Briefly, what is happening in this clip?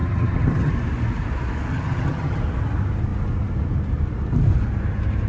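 Steady road and engine rumble inside the cabin of a moving car, heard from the back seat.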